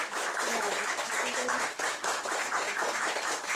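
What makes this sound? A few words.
applause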